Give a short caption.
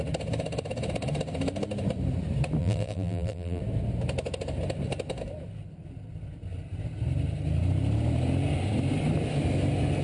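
Lifted Ford pickup's engine revving hard under load, rising and falling as the truck claws up a steep bank over a log on big mud tires, with tires scrabbling in mud and leaves.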